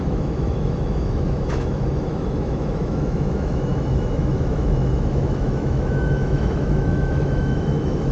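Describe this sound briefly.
Steady cabin noise inside a Boeing 747-400 descending on approach: the even drone of airflow and jet engines heard from an upper-deck window seat, with faint whining tones that come and go above it.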